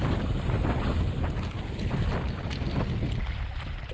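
Wind buffeting an action camera's microphone with a heavy, steady rumble, over the rush and splash of water as the camera moves through a muddy river.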